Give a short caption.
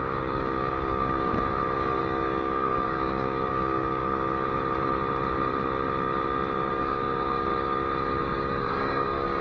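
Motorcycle engine running at high revs at highway speed.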